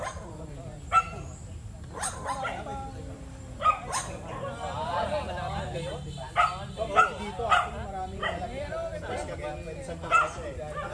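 A group of people chatting, with a dog barking in short, sharp barks several times through the conversation.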